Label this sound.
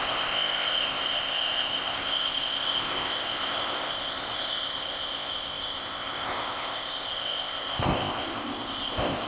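jet engine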